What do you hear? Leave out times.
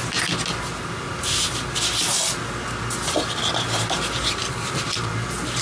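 Paper and mat board handled on a wooden desk.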